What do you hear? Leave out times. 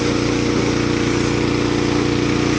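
Gas-engine pressure washer running steadily, its small engine heard under the hiss of the spray wand.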